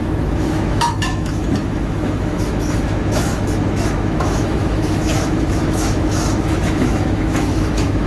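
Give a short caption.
Sennebogen scrap material handler working a pile of scrap metal: a steady low engine drone, with repeated sharp clanks and clinks of metal as the grapple grabs and drops scrap.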